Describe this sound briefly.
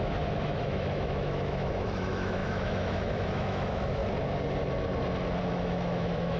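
Archive AM60 125cc single-cylinder engine running under way, its pitch stepping up and down with throttle and gear changes, over a steady rush of wind and road noise.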